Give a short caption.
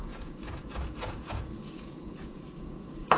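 A metal utensil beating a runny mixture in a ceramic bowl.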